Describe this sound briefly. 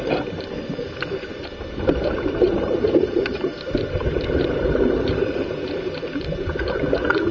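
Scuba breathing heard underwater.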